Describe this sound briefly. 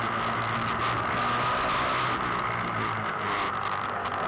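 Mazda Capella race car's engine heard from inside the cabin, running hard at racing speed and very loud.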